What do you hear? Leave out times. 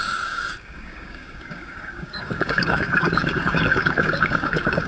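Scuba diver breathing through a regulator underwater.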